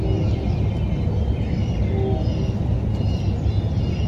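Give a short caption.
Backyard ambience.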